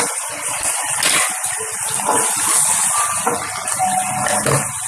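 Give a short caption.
Stir-fried vegetables sizzling with a steady hiss in a wok, with a spatula scraping through them and knocking against the pan a few times.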